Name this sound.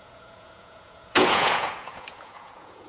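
pistol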